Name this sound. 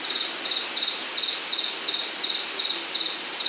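insect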